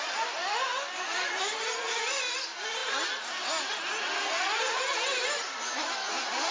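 Several radio-controlled off-road racing buggies running around a dirt track, their motors' high pitches overlapping and constantly rising and falling as they speed up and slow down.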